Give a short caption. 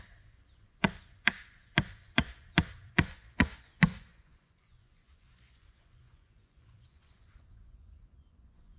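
Hammer nailing a wooden crosspiece onto planks.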